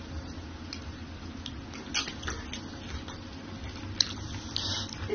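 Siberian husky chewing popcorn: a run of short, crisp crunches starting about two seconds in, with a few more later.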